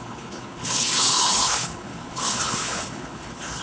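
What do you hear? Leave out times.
Kitchen sink faucet running into a mug in several short spurts, turned on and off.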